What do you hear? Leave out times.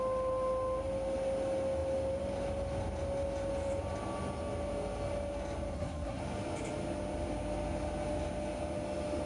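Class 185 electric locomotive's traction converters and motors whining as the freight train gathers speed, the whine rising slowly in small steps, heard from the cab.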